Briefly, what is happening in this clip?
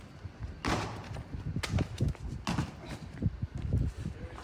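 Parkour landings and footsteps: sneakers landing and slapping on concrete and brick, with hands striking walls.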